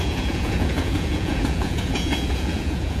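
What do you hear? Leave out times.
Mixed freight train rolling past, its steel wheels clattering over the rails in a steady, loud rumble.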